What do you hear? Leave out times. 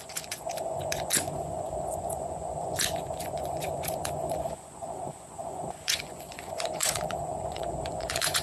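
Small plastic cosmetic cases (lipsticks, lip-gloss bottles) handled and opened, giving scattered sharp clicks of caps and lids.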